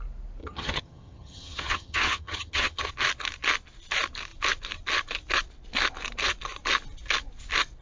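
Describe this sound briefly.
Fresh green beans being snapped into pieces by hand and dropped into a stainless steel pot, with the crinkle of a plastic bag.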